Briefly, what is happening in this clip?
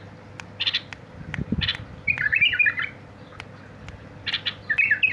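White-eared bulbul singing in its cage.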